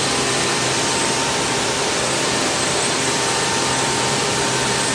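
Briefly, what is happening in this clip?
Steady loud industrial noise from aluminium plant machinery: an even rushing hum with a faint high whine.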